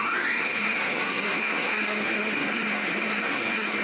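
Food processor motor spinning up with a rising whine in the first half second, then running steadily at full speed as it blends a liquid marinade of garlic, ginger, chilli, honey and soy sauce.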